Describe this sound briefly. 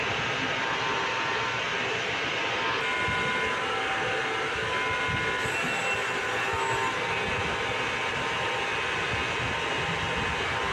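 Steady drone of large-ship machinery: a constant low rumble with several unchanging hums over it, typical of a ship's engines and ventilation running while it is manoeuvred alongside a berth.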